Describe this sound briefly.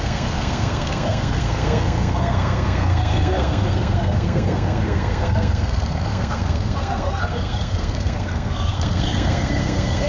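Street traffic: a steady low engine rumble from passing motorbikes and auto-rickshaws, with scattered voices in the background.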